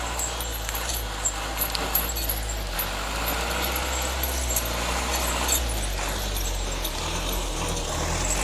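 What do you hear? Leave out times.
Forestry harvester's diesel engine running under load as the harvester head feeds and processes a felled spruce trunk.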